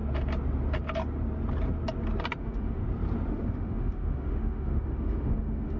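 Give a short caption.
Road and engine noise inside a moving car's cabin, a steady low rumble, with a few short clicks along the way.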